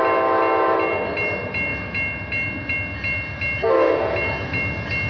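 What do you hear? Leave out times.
Railroad grade-crossing bell ringing steadily while an approaching Amtrak passenger train blows its horn in the long, long, short, long pattern that warns of a crossing.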